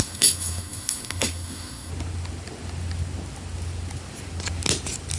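Sharp plastic clicks and snaps as a star-shaped multi-colour marker is handled, about half a dozen in the first second and a half and a few more near the end.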